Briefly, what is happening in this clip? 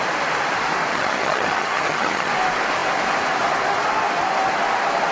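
Large opera-house audience applauding in a long, steady ovation, with scattered cheering voices, after a tenor aria: an ovation calling for an encore.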